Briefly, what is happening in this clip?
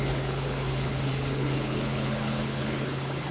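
Wood-Mizer LX55 sawmill engine running steadily without cutting.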